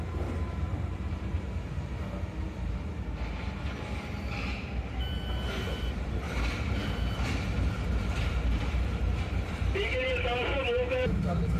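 Steady low rumble of a diesel locomotive heard from inside its cab as it rolls slowly along a station platform, with voices from the platform crowd over it and a louder wavering call or shout about ten seconds in.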